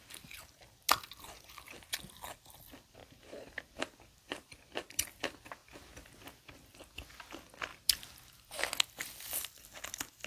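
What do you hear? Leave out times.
Close-miked eating: a person biting and chewing tomahawk steak, with a steady run of irregular crunchy clicks and smacks and a few louder bites.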